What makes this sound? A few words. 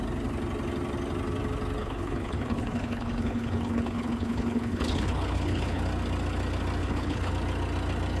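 diesel engine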